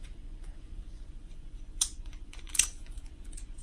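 Light clicks and taps of steel parts on the CKF milling attachment being handled, two sharper clicks about two seconds in and just before three seconds, over a steady low hum.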